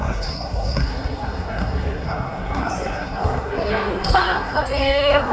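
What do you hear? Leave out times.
Basketball bouncing on a hardwood sports-hall floor during play, mixed with players' shouts and running steps, all echoing in the large hall.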